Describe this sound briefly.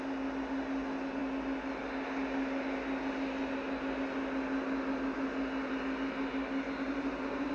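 Boeing 777-367's Rolls-Royce Trent turbofan engines running with a steady whine.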